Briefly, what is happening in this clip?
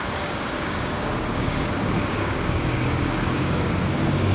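Road traffic noise.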